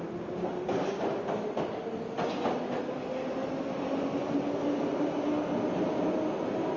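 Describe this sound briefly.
London Underground Piccadilly line train, 1973 stock, pulling out of the platform into the tunnel. Its traction motor whine rises in pitch as it accelerates over the rolling rumble.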